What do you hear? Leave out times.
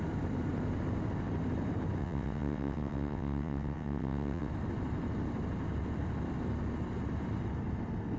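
A NABI 40-SFW transit bus's Caterpillar C13 ACERT diesel engine running, heard from the rear of the bus where the engine sits. It is loud and steady.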